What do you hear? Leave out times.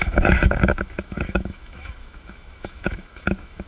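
Handling noise from a camera being moved about: scattered knocks.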